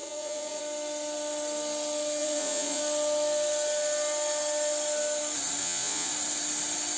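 CNC router spindle running at a steady high-pitched whine while its bit cuts into a wooden board, with a steady hiss from the cutting. The whine changes slightly about five and a half seconds in.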